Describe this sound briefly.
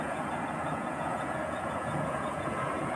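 Rice combine harvester running while it cuts and threshes standing rice.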